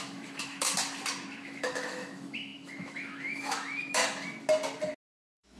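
Scattered knocks and clatters of household objects being knocked about, mixed with a few short chirps from a pet parrot; the sound cuts off abruptly a little after five seconds in.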